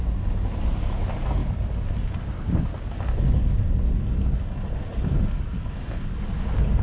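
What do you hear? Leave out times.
A motor running steadily under heavy wind buffeting the microphone, a low rumble with a rough rushing noise over it.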